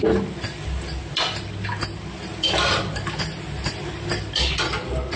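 A metal slotted spoon clinking and scraping against a steel kadhai as hot oil is splashed over a puffed bhatura deep-frying in it. The clinks come irregularly, several times a second at most.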